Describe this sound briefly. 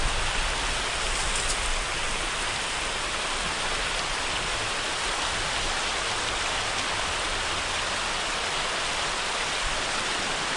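Steady rushing outdoor noise with a flickering low rumble underneath.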